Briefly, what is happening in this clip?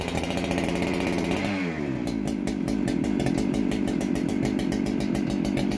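Husqvarna 395XP two-stroke chainsaw being pull-started: a couple of quick cord pulls.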